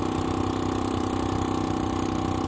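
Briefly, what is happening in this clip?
Pneumatic air hammer running continuously, its bit held against a Honda GX390 engine's crankshaft to drive off a stuck pressure-washer pump.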